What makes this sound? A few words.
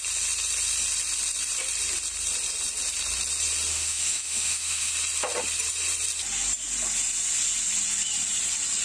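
cow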